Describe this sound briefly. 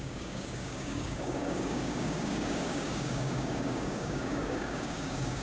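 Automatic car wash heard from inside the car: water and spinning cloth brushes sweep over the car's body.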